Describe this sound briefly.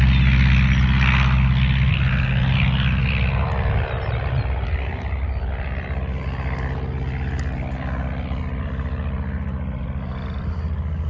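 1945 Luscombe 8A's four-cylinder Continental A-65 engine and propeller at takeoff power during the takeoff run and climb-out.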